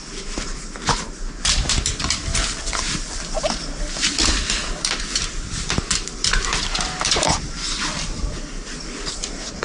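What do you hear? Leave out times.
Boston terrier playing with a large plush toy, mouthing and tugging at it: fabric rustling with scattered sharp clicks and taps.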